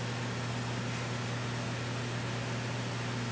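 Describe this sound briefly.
Reef aquarium pumps and equipment running: a steady low electrical hum over a constant hiss.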